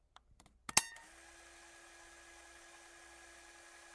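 A few faint clicks, then one sharp loud click about a second in, followed by a faint steady hum with a low tone that cuts off abruptly just after the end.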